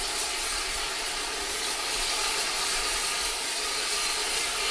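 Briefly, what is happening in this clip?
Standing steam locomotive hissing steam steadily.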